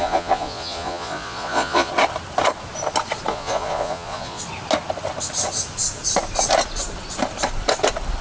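Scattered sharp clicks and knocks of small camp gear being handled, with no steady rhythm.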